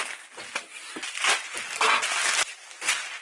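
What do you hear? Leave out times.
A cardboard parcel being cut open with a knife and unpacked: cardboard and tape tearing and bubble wrap crinkling in irregular bursts.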